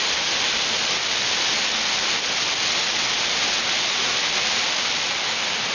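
Waterfall pouring into a rocky pool: a steady, even rushing hiss of falling water.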